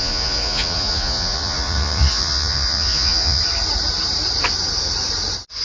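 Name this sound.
insects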